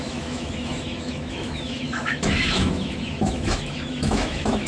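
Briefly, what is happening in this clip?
Dense, continuous peeping of many quail and other poultry chicks in stacked brooders over a steady low hum.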